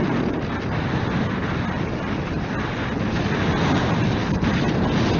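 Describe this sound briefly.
Loud, steady wind rumble buffeting a moving camera's microphone.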